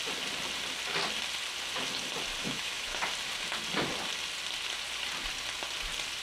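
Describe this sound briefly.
Chicken, peppers and onions sizzling steadily in frying pans, with several light knocks and clatters now and then.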